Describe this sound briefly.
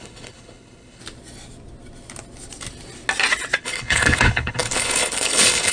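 Clear plastic wrapping crinkling and tearing as hands unwrap grey plastic diorama floor panels.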